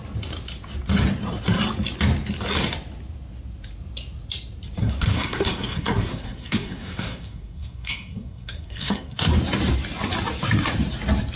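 Cardboard guitar shipping box being opened by hand: packing tape cut and pulled, with cardboard rustling, scraping and knocking. A sharp knock about a second in is the loudest sound.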